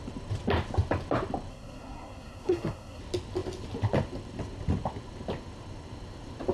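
Kittens playing and climbing: scattered light knocks, taps and rustles, with a quick cluster of knocks about half a second in and a sharper one about two and a half seconds in.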